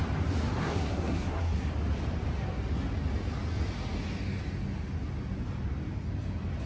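BNSF double-stack intermodal freight train's container cars passing close by at speed: a steady heavy low rumble with the noise of wheels on rail, easing a little in the second half.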